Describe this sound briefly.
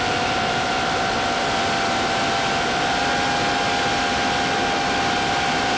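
Electric motor and propeller of an FPV model aircraft whining at a steady pitch under a loud rush of wind noise.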